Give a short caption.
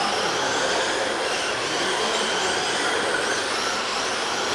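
Several 1/10-scale RC trucks racing together, their motors and gears whining in overlapping high pitches that rise and fall with throttle, over a steady hiss of tyres on dirt.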